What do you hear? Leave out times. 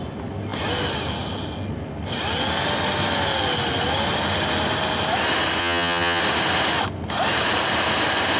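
Power drill boring holes through the metal plate of an LED bulb. It runs in long stretches with a few short stops, and its pitch dips and rises briefly in the first stretch.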